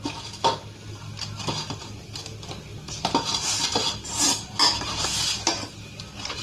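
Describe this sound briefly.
Wheat-flour dough being kneaded by hand in a stainless steel bowl: irregular knocks and scraping of the dough and bowl.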